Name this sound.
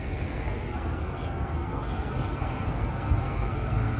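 ambience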